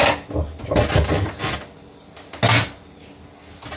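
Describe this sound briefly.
Styrofoam packing and a cardboard box scraping and rubbing as an embroidery machine is worked loose and lifted out of its packaging.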